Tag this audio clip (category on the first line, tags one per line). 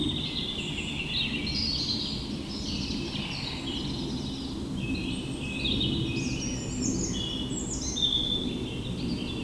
Soundscapes > Nature
natural-soundscape
data-to-sound
raspberry-pi
modified-soundscape
nature
alice-holt-forest
Dendrophone
sound-installation
field-recording
phenological-recording
weather-data
artistic-intervention
soundscape